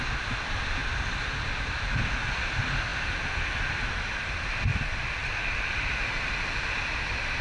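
Wind buffeting the camera microphone over a steady background hum, with a single knock on the microphone about four and a half seconds in.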